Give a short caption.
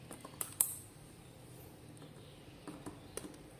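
Scattered small clicks and light knocks of hands working rechargeable emergency LED bulbs hanging in a row, switching them on one at a time, over a faint steady low hum.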